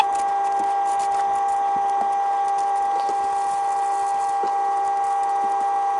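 Table salt shaken from a cardboard box onto squid pieces on newspaper, heard as a faint patter and rustle, with a few brief handling noises right at the start. A steady whine of several fixed tones runs underneath throughout.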